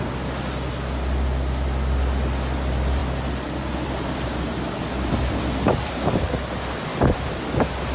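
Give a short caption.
Wind buffeting the microphone over the steady low drone of a boat under way and the rush of its churning wake.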